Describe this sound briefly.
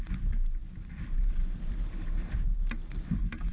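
Strong wind buffeting the microphone as a Sunfish sailboat's hull planes through choppy water, a continuous low rumble broken by irregular slaps and spray hitting the deck.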